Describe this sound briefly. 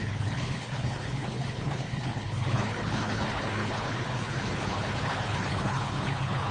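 1966 Ford Mustang's engine idling with repeated throttle blips.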